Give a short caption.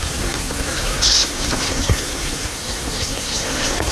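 Small birds chirping repeatedly in short high calls.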